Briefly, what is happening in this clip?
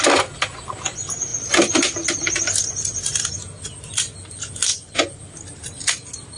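Fish being cleaned by hand and with a knife over a metal basin: scattered clicks and knocks of the blade and fish against the basin.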